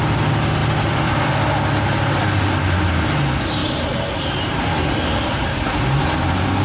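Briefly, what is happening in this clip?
Diesel engine of a heavily loaded multi-axle lorry running steadily under load as the truck crawls slowly around a hairpin bend, with a deep, low note.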